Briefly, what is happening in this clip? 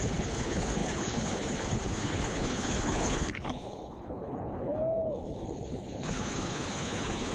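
Loud, steady rush of whitewater rapids churning around a kayak as it runs a big-water rapid, with water splashing close by.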